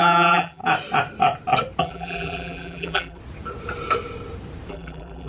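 A man laughing: one drawn-out laugh, then a quick run of short laughs that dies away about one and a half seconds in.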